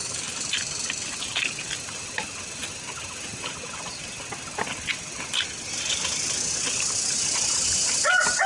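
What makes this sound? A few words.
rooster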